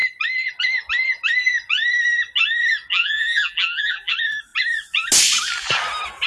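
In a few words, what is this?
rifle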